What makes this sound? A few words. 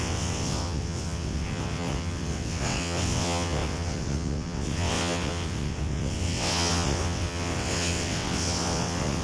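waves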